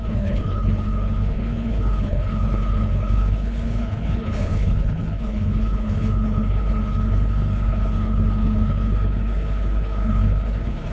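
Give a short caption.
Volvo EWR150E wheeled excavator running steadily under load.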